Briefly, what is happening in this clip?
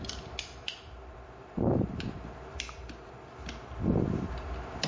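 Metal parts of an electric fan motor being handled and set down on a workbench: irregular sharp clicks and knocks, with short scuffing noises between them.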